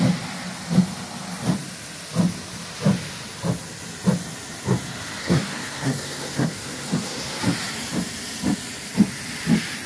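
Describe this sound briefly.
GWR 5600-class 0-6-2 tank locomotive No. 6695 pulling away with its train.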